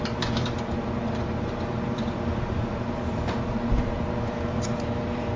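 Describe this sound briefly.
Jars coming out of an enamelware boiling-water bath canner: a few scattered light clinks and clicks as the wire canning rack and the jar lifter knock against the glass jars and the pot. Under them runs a steady, even hum.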